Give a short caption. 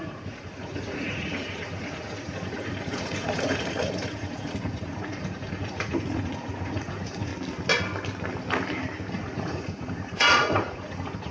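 Chicken pieces frying in a cooking pot with a low, steady sizzle, and a few sharp knocks of a spatula against the pot.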